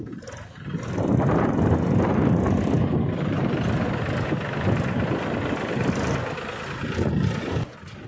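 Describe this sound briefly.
A homemade mini tractor's engine running unevenly.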